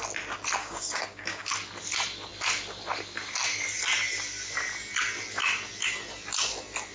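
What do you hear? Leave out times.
Close-miked eating sounds of a person eating rice and chicken curry by hand: wet chewing and lip smacking with frequent irregular sharp clicks and crunches.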